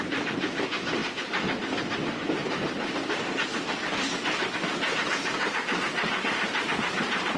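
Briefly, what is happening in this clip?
BR Standard 4 class 2-6-0 steam locomotive No.76084, a two-cylinder engine, working a passenger train, heard from a carriage window: a steady, rapid beat of exhaust with steam hiss over the clatter of the carriage wheels on the track.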